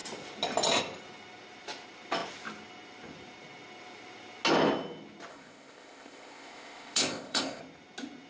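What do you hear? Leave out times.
Hammer striking a steel punch on the lock tab at the centre of a vintage Ski-Doo Rotax engine's drive clutch, knocking the lock loose.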